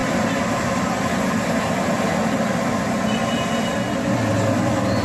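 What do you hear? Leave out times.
Steady street noise of a busy market: a continuous traffic rumble.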